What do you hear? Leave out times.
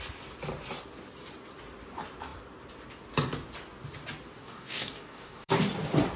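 Polystyrene foam packing and a cardboard box being handled during unboxing: scattered rubbing and scraping with a few sharper knocks as foam pieces are shifted and lifted out.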